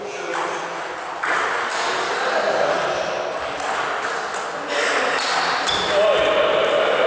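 Table tennis balls clicking at irregular intervals off tables and bats, with voices in the background.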